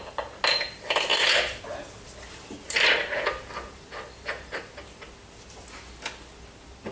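Metallic clinks and clatter of tools or parts being handled: a loud rattling clatter about a second in, a second one about three seconds in, then scattered small clicks.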